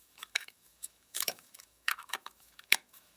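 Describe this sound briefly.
Small plastic makeup containers being handled and opened: scattered light clicks.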